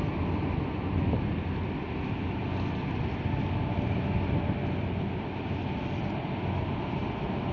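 Steady low engine rumble mixed with wind noise on the microphone.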